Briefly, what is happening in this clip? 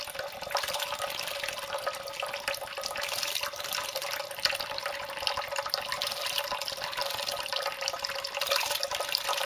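A thin stream of tap water running steadily into a shallow bowl of water, with irregular splashing as a white Java sparrow bathes in it, dipping and fluttering its wings.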